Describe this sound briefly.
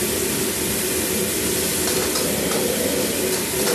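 Stir-frying in a wok on a commercial wok range: food sizzling over a steady roar and hum.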